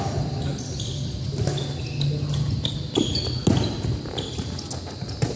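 Basketball dribbled on a concrete court, with two hard bounces about half a second apart a little past two and a half seconds in, the second the loudest.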